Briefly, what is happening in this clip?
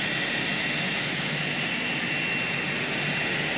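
A CNC engraving machine's spindle whines steadily while its bit cuts into foam.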